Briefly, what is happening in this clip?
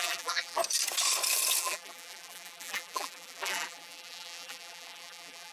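Hard objects being handled and set down on a cluttered workbench.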